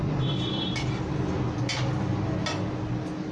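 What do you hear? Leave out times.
Steel cooking utensils, a spatula and a slotted spoon, clinking and scraping against a metal kadhai and the steel stove top.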